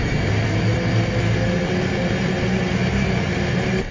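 Sea-Doo GTX-S 155 personal watercraft's Rotax 1503 three-cylinder four-stroke engine idling steadily. It is being run out of the water with no flushing hose hooked up.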